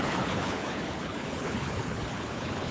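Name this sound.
ocean waves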